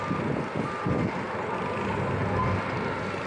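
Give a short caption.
Heavy earthmoving machinery at work: diesel engines running under load with metallic clanks and shifting whines, and a reversing alarm beeping at times.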